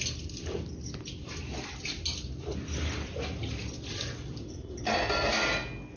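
Buffalo being hand-milked: streams of milk squirting into a metal pail already holding milk, in short uneven strokes. A louder noisy rush comes about four and a half seconds in.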